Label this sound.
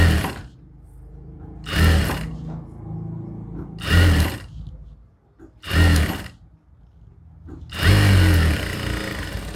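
sewing machine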